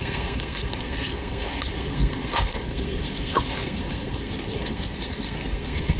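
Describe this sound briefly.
Cleaver blade shaving a thin bamboo stick: faint scraping with a few sharp clicks.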